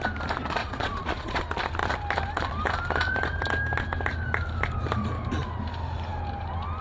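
Audience applauding, a patter of claps that thins out about five seconds in, while a siren slowly rises and falls in pitch in the background, each cycle lasting about four seconds.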